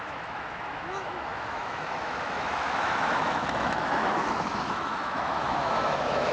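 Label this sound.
jet engine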